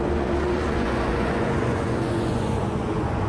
Sound effects > Vehicles
Sun Dec 21 2025
highway, road, truck